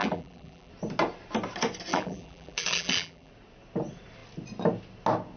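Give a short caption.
Hammer and machete blows on a wooden stick braced against a wooden bench.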